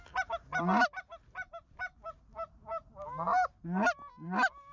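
Goose honking: quick short clucks, about three or four a second, then from about three seconds in longer two-note honks that break upward in pitch, with some calls overlapping.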